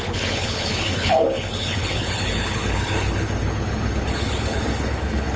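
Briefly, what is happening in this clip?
Freight train hauled by diesel-electric locomotives, the trailing one an EMD CLP-class streamliner, passing close by: heavy engine rumble and a fast steady clatter of wheels over the rail.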